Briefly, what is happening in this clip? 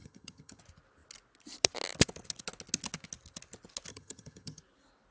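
Typing on a computer keyboard.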